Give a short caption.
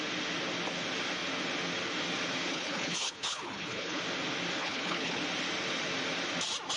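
Pneumatic impact wrench working the bolts of a Sinotruk AC16 truck axle's differential housing.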